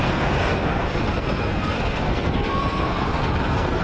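Wooden roller coaster train with Gravity Group Timberliner cars, heard on board from the back row: a loud, steady rumble of the wheels on the wooden track at speed, with a brief wavering high tone a little under three seconds in.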